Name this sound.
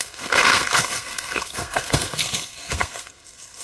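machete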